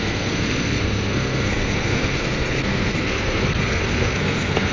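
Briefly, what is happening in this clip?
Motorcycle on the move.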